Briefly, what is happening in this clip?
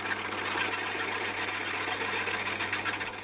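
A bench drill press running and drilling out bolt holes in a metal door hinge, so the holes can be retapped to take M8 bolts. The motor hums steadily under the cutting noise of the bit.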